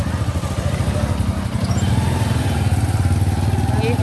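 A motorcycle engine running close by, a low fast-pulsing rumble that gets louder after the first second or so.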